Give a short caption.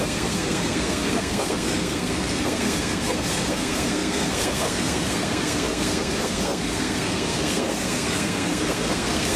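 Freight train of refrigerated-container wagons rolling past close by, a steady loud rumble of wheels on rail with occasional faint clacks, echoing under the station roof.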